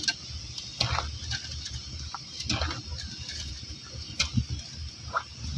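Wood fire crackling, with sharp scattered pops at irregular intervals, over a low steady hiss from the pots cooking on it.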